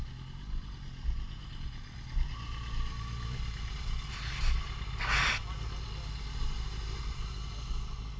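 A motorcycle engine idling under a steady low wind rumble on the microphone, with two short rushing noises about four and a half and five and a half seconds in.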